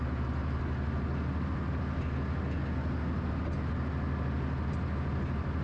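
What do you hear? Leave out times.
Cat D6H Series II crawler dozer's diesel engine running steadily under load as the blade cuts and pushes dirt, heard from the operator's seat.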